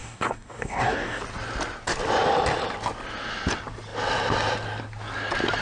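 Boots clacking and scraping on loose rock while scrambling up a stony path, with sharp knocks roughly every second and a half. Between the steps comes the hiker's heavy breathing.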